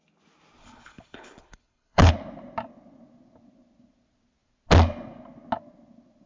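Two shotgun shots about two and a half seconds apart, each loud and sharp with a short fading echo, and a smaller click soon after each. Rustling of brush comes before the first shot.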